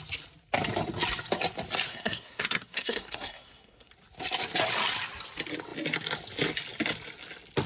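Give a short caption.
Ice slabs in a water-filled chest freezer being broken up into chunks, struck with a wooden-handled tool: irregular cracks, knocks and clinks of ice throughout.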